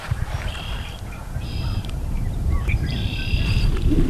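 Birds calling from the marsh: three short, high calls about a second apart, the last one the longest, with a faint wavering call between them. Underneath runs a low rumble that grows louder toward the end.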